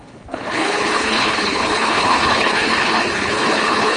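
Electric countertop blender starting about half a second in and then running steadily, pureeing chunks of sponge gourd (luffa) with raw egg into a smooth liquid.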